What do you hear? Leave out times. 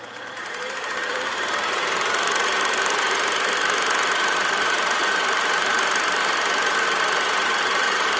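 A machine running steadily, with a constant high whine over a noisy mechanical clatter.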